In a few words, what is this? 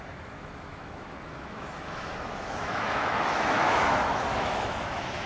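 jet engine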